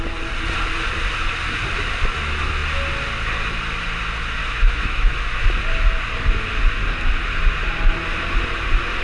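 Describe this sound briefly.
Water rushing and sloshing through an enclosed tube water slide, heard from a camera carried by the rider.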